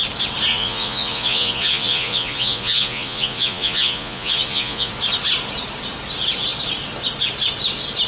Soundscapes > Nature
Birds Feeding 1
Birds flying to and from feeder, chirping, wings flapping, insects buzzing. Distant propeller aircraft during last 2 to 3 minutes. Zoom H4N Pro, Neewer CM28 microphones. #6:40 bubbling from nearby fountain #8:35 distant propeller aircraft starts
bird, birds, birdsong, blackbird, chripping, doves, feeding, field-recording, flapping, nature, wings